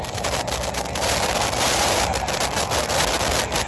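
Steady wind rumble on the microphone mixed with road traffic passing on the street.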